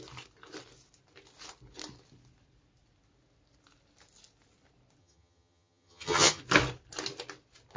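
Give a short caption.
Hands squishing, stretching and pressing thick, sticky beaded slime, giving wet crackling clicks.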